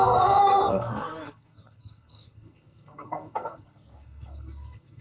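A rooster's long crow, already under way, ends a little under one and a half seconds in. A few faint taps of chickens pecking at a feed pan follow.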